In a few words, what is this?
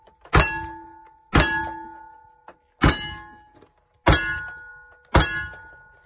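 gunshots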